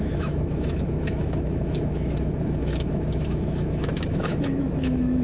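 Steady low hum of a car idling, heard inside the cabin, with scattered small clicks and rustles of things being handled.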